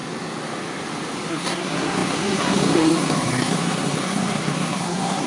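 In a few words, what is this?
engine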